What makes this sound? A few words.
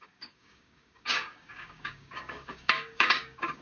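metal parts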